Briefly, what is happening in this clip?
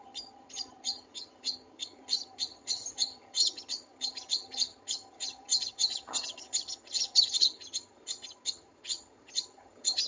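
Scaly-breasted munia nestlings begging for food.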